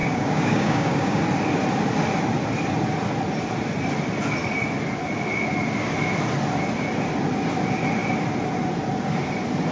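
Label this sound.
ship bridge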